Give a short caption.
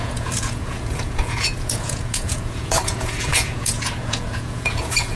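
Metal spoons clinking and scraping against a glass mixing bowl while cookie dough is scooped out, a scattering of light irregular clicks over a steady low hum.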